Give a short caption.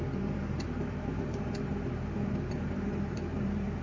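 Steady drone of a running engine with a constant low hum, over scattered light metallic clicks of spanners on the fuel transfer pump's fittings.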